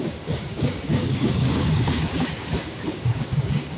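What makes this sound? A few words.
passenger train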